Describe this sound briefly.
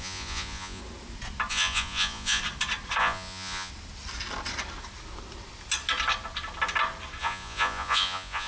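Small metal parts clinking and scraping as a gasket, a new O2 sensor and M8 nuts are fitted by hand onto the exhaust pipe's sensor studs.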